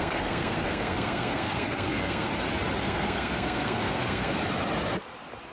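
Stream water rushing over rocky cascades below a small waterfall, a steady even rush that cuts off about five seconds in, leaving a much quieter background.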